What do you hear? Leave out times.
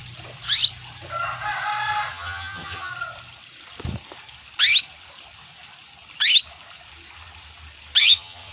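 Female canary calling.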